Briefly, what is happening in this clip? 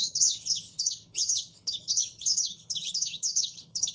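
Saffron finch singing.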